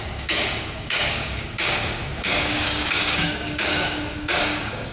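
Regular hammer blows on steel scaffolding, one sharp metallic knock about every two-thirds of a second, about eight in all. Each strike leaves the struck steel ringing.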